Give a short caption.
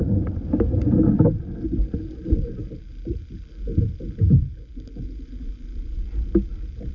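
Muffled underwater water noise picked up by a camera held below the surface.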